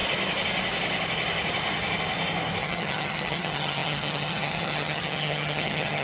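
Steady din of a crowded exhibition hall, many voices talking at once over a constant hum, with an HO scale model train running on its layout.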